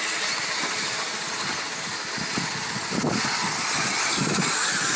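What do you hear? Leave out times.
Electric 1/8-scale RC buggies racing on a dirt track: a steady high whine of their motors with the hiss of tyres on dirt.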